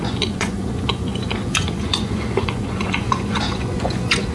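A person chewing a mouthful of creamed chipped beef on toast, with irregular small crunches and mouth clicks.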